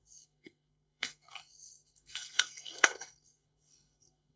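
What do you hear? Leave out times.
A carbon fibre shroud tube sliding over an air rifle's steel barrel, and the rifle being handled: scattered light clicks, knocks and scrapes.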